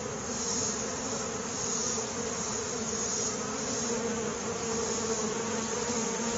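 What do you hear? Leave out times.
Honey bees from a swarm buzzing in a steady low drone around the lure.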